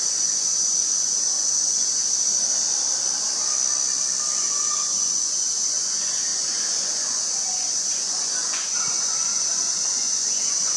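Steady, high-pitched drone of an insect chorus, with a single faint tap about eight and a half seconds in.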